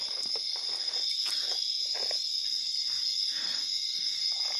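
Steady high-pitched chorus of night insects, crickets trilling together at several pitches, with faint irregular splashing of shallow stream water beneath.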